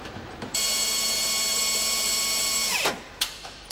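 Hand-held air-line power tool, a nutrunner at a car's wheel hub, running with a steady high-pitched whine for about two seconds, then winding down with a falling pitch, followed by a sharp click.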